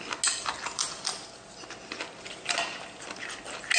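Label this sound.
chopsticks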